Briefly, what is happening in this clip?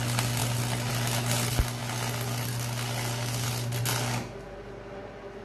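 Electric arc welding on the steel blade of a box blade.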